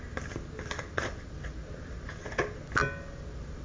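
A deck of oracle cards being shuffled and handled: scattered soft, crisp card flicks and rustles, with one loud sharp click about two and a half seconds in.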